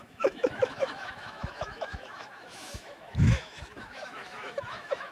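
Audience chuckling and laughing in scattered short bursts, with one louder burst about three and a half seconds in.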